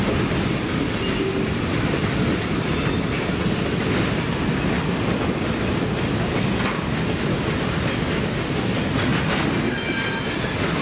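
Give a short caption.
Freight train passing.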